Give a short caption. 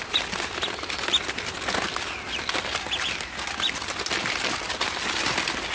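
A brood of Muscovy ducklings peeping, many short high chirps overlapping without a break.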